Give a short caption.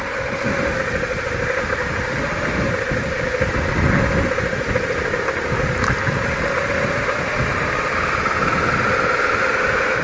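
Suzuki V-Strom motorcycle riding slowly along a dirt road, heard faintly from a helmet camera. A steady engine note runs under irregular low rumbles.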